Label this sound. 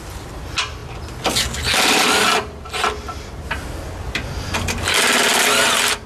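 impact driver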